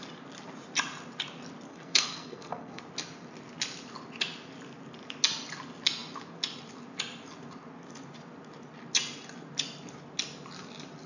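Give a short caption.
Close-miked chewing of crispy fried chicken wings.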